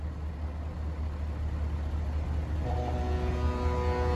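Heavy diesel truck engines running with a steady low rumble that slowly grows louder. From about three seconds in, a steady pitched tone with several overtones sounds over it until the end.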